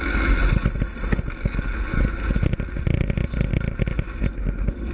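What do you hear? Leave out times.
Bicycle ride heard from a bike-mounted camera: wind buffeting the microphone and tyres rumbling over the path.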